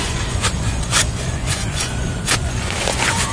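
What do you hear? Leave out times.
Hand hoe chopping into grassy soil: sharp, irregularly spaced strikes of the blade.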